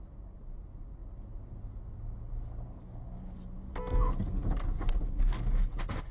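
Dashcam recording inside a moving car: a steady low engine and road rumble. A brief horn blast sounds a little before four seconds in, followed by a run of loud knocks and heavy thumps, the sound of the collision.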